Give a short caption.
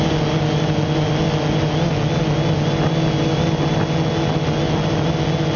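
DJI Phantom 2 quadcopter's four electric motors and propellers, heard from the camera slung beneath it: a steady buzzing drone with a clear pitch.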